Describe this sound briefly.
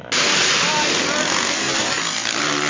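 Motocross dirt bike engines revving, their pitch climbing and dropping again and again as the bikes accelerate and shift through the gears.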